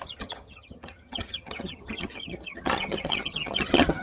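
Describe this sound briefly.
Young Silver Laced Wyandotte chickens pecking at a plastic bottle feeder: a dense, irregular run of quick taps and rattles, with soft clucking and peeping among them.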